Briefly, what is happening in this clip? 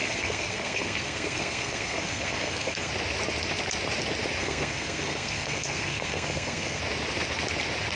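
Steady rain falling on leaves and vegetation, an even hiss, with a few sharp drip taps.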